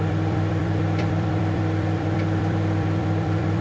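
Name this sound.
hum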